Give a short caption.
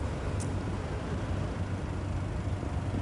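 Street ambience dominated by road traffic.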